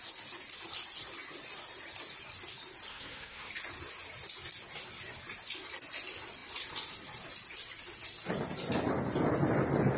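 Steady rain hiss with scattered drop ticks. About eight and a half seconds in, a rumble of thunder comes in suddenly and builds louder.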